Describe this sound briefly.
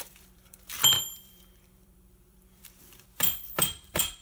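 Mini sledgehammer striking a steel cold chisel set in the mortar joints of brick.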